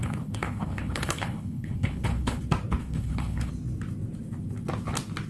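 Paper packet crinkling and rustling in a gloved hand as plaster of Paris powder is shaken out of it, with many small scattered clicks and crackles.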